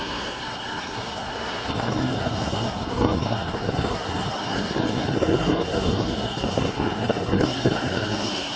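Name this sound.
propeller aircraft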